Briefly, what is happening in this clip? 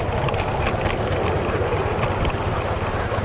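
7¼-inch gauge miniature steam locomotive running along its track, heard from on board: a steady mix of running noise with scattered light clicks from the wheels on the rails.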